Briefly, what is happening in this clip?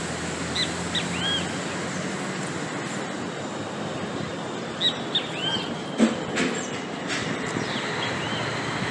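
Open-air ambience.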